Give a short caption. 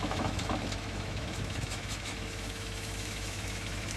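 Backhoe loader and tractor diesel engines running steadily, with the backhoe's bucket digging into hard, stony soil and rocks clattering as the load is dumped into the steel trolley.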